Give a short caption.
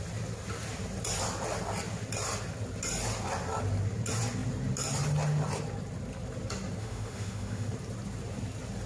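A metal spatula scraping and stirring thick curry around an iron karahi: a series of uneven scraping strokes.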